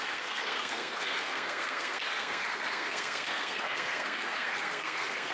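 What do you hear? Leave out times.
Audience applauding steadily, a continuous dense patter of many hands clapping.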